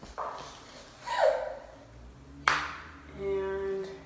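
A toddler vocalizing in high-pitched wordless sounds: a short falling squeal, then a held 'aah' near the end. A single sharp tap comes just before the held sound.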